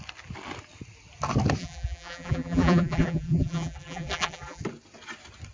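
Irregular rustling and knocking as a woven plastic sack, a plastic bottle and tools are handled and set down on dry ground, with a few sharp clicks.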